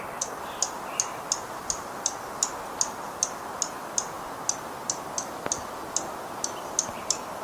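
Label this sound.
junco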